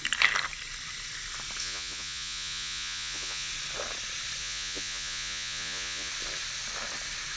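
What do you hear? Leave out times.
Zero-sugar cola poured from a can over ice into a glass mug.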